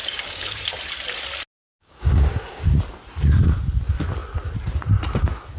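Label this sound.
water, footsteps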